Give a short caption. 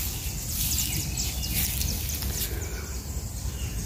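Outdoor ambience while walking: footsteps on grass and pavement with occasional sharp clicks, over a low steady rumble on the phone microphone. Faint bird chirps come and go.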